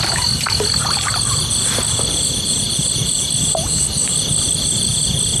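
Crickets and other night insects calling in a faint, steady chorus of rapid, even pulses, with a steady high whine under it. A few soft ticks sound here and there.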